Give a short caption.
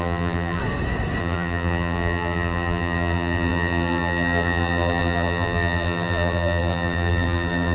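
A Taipei Metro C301 train approaching through the tunnel into the station: a low rumble that slowly grows louder.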